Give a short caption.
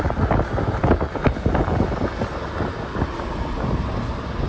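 Wind rumbling and buffeting against a phone's microphone, with many irregular short thumps.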